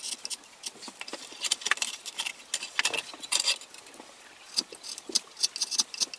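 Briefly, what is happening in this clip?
Hand chisel carving out the inside of a wooden kuksa cup blank.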